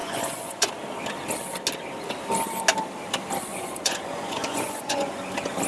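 Cordless drill spinning a wire wheel against ring gear bolts clamped in a vise, scrubbing off old blue Loctite. It runs in short spurts, each with a brief high whine, over a steady scratchy hiss and scattered clicks.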